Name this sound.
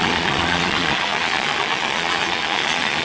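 diesel locomotive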